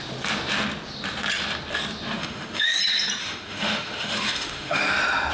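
Metal hooks scraping and knocking against the iron tandoor as a cooked naan is pried off the hot inside wall and lifted out. Light knocks come first, then a harsher scrape about two and a half seconds in and another near the end.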